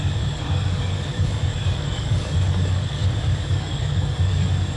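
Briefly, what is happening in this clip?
Insects droning steadily at a high pitch in the forest, over a low, uneven rumble.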